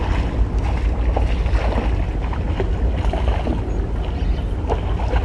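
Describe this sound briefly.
A steady low rumble of wind and water against a small skiff's hull, with scattered knocks and splashes as a hooked redfish is played beside the boat.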